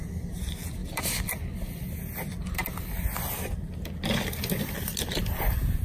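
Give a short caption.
Steel finishing trowel scraping over freshly poured rubber-granule surfacing. Short scraping strokes come with scattered sharp ticks.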